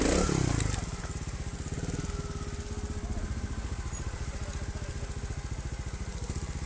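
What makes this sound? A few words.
motorcycle engine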